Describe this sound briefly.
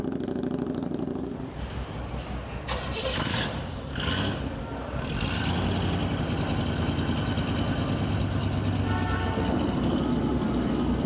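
Loud V8 muscle-car engines running and revving as several cars pull away one after another; the engine note changes abruptly a few times, with a cluster of sharp blasts early on.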